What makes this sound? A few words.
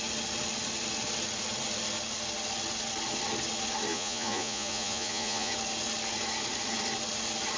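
lathe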